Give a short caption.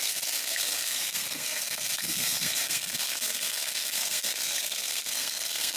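Beef steaks sizzling steadily in a frying pan over a wood fire.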